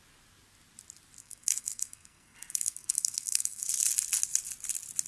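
Crispy fried potato crackling and crunching as fingers squeeze and break it apart. A few crackles come about one and a half seconds in, then dense crackling for the last three seconds.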